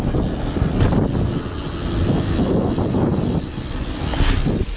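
Wind buffeting an action camera's microphone as a mountain bike rolls quickly along a paved road, mixed with tyre rumble: a steady, dense, low rumble.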